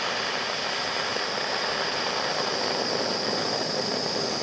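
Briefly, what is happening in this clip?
Bernzomatic propane hand torch burning with a steady, even hiss as it heats a pile of electrolytic capacitors.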